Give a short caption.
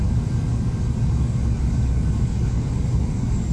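Cabin noise of a Boeing 717 descending on approach: a steady low rumble of airflow and its rear-mounted Rolls-Royce BR715 turbofans, with a thin engine whine.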